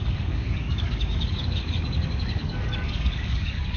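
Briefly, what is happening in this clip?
A large flock of great-tailed grackles calling together: a dense, continuous din of many overlapping short sliding calls, over a steady low rumble.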